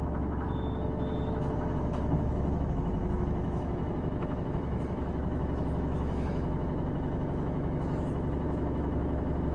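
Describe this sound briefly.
City bus engine idling while the bus stands still, a steady low hum heard from inside the passenger cabin.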